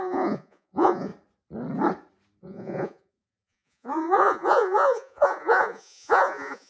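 Great Dane puppy barking and grumbling at a cat. A falling whine at the start is followed by three short barks about a second apart, then a longer wavering call and two shorter ones near the end.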